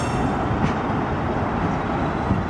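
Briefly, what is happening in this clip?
Suburban train running on the track with a steady rumble.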